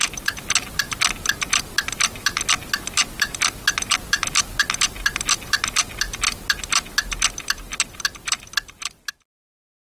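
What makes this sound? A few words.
clock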